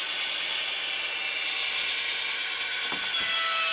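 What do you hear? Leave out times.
Model railway train running across a metal truss bridge.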